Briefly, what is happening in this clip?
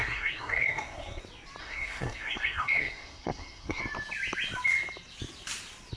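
Small birds chirping over and over, several at once at times, with scattered light clicks and taps.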